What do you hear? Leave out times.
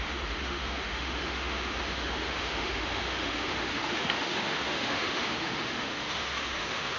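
River water running over rocks, a steady rushing that grows gradually louder throughout.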